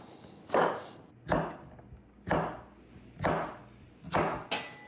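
Chef's knife slicing raw delicata squash into half-moon slices on a wooden cutting board: about six firm cuts, roughly one a second, each ending in a sharp knock of the blade on the board.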